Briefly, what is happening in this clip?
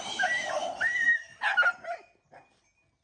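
A pack of dogs fighting over food.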